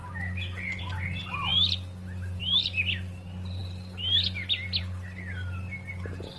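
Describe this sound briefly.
White-rumped shama (murai batu) singing: fast runs of quick rising and falling whistled notes and chirps, coming in bursts with short gaps, over a steady low hum.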